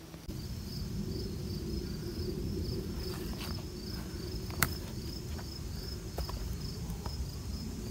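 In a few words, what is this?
insect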